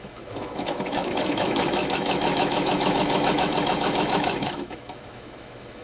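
1937 Singer Model 127 sewing machine, driven by its electric motor, sewing a straight stitch. It speeds up about half a second in to a rapid, even ticking of stitches and stops about four and a half seconds in.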